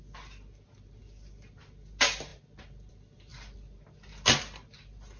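A length of PVC-coated multi-strand electrical cable being handled and looped, with faint rustles and two sharp knocks, about two seconds in and again about four and a half seconds in, the second one louder.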